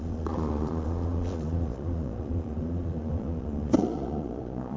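A tennis serve: the racket strikes the ball once, a single sharp crack about three and a half seconds in, over a steady low hum.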